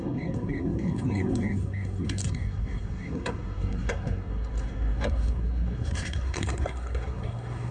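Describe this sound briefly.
Light metallic jingling and clicking over the low hum of a car engine running.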